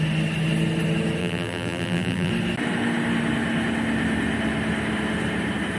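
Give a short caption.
A train's engine running steadily with a low hum.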